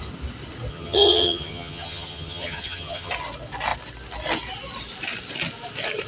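A short horn-like toot about half a second in, the loudest moment. From about two seconds in, a clear plastic bag crinkles and crackles as a plastic toy truck inside it is handled.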